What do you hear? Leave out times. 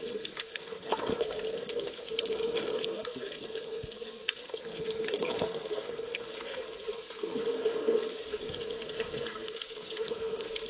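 Underwater sound through a camera's waterproof housing.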